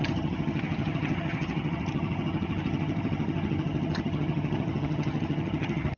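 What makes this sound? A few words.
boat engine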